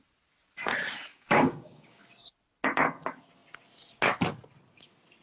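Four short knocks and bumps with sharp onsets, the loudest about one and a half seconds in, with a few faint clicks between.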